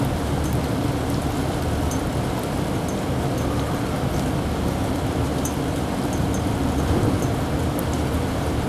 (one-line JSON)
{"title": "Carrer de Joan Blanques, Barcelona, España - Rain25032020BCNLockdown", "date": "2020-03-25 16:00:00", "description": "Rain field recording made from a window during the COVID-19 lockdown.", "latitude": "41.40", "longitude": "2.16", "altitude": "65", "timezone": "Europe/Madrid"}